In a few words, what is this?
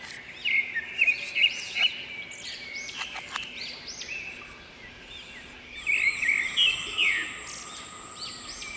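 bird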